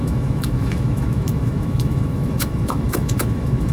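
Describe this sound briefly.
Steady low outdoor background rumble.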